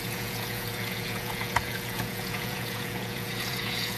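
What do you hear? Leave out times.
Fresh water pouring steadily into a plastic tub of water, churning its surface, over a steady low hum.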